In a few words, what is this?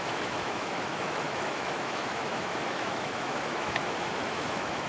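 wind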